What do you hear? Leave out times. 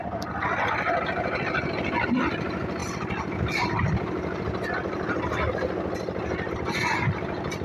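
Small stationary engine driving a drum concrete mixer, running steadily with an even hum throughout, with a few knocks and indistinct voices over it.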